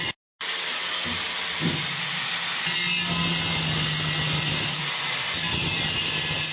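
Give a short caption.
Angle grinder with a cutting disc running steadily as it cuts a square opening through a ceramic wall tile, a hissing grind over the motor's hum.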